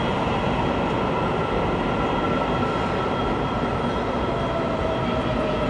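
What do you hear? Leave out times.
Taiwan Railways electric commuter train pulling into the platform and slowing to a stop, with a steady rumble of wheels on rails. Faint motor whines sink in pitch as it slows.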